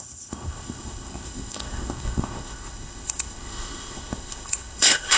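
Ballpoint pen scratching faintly on paper as a few words are written, then two sharp clicks in quick succession about five seconds in.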